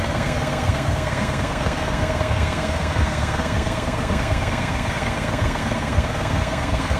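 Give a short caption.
Steady mechanical hum with a low rumble, with a few faint clicks as a hand screwdriver drives screws into the plastic solenoid valve bracket.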